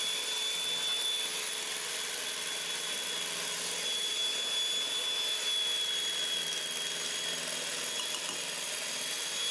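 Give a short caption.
Electric mixer running steadily with a high whine, creaming oil with white and brown sugar for a carrot cake batter.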